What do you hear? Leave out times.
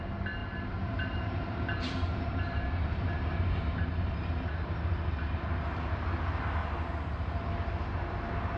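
A diesel-hauled train passing.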